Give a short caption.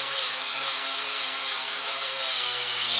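Electric angle grinder worked against a metal ammo box, its motor pitch sagging and recovering as it is pressed on.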